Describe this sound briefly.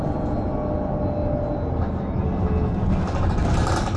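Cabin noise inside a BredaMenarinibus Avancity+ CNG city bus under way: steady engine and road noise.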